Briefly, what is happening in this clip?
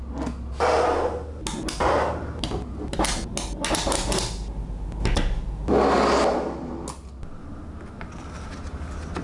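Small magnetic balls rattling and scraping together as they are handled, with sharp clicks as balls snap into place, over a steady low hum.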